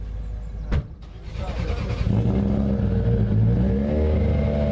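Citroën DS3 WRC rally car's 1.6-litre turbocharged four-cylinder engine starting: a sharp click about half a second in, then the engine catches and settles into a steady idle.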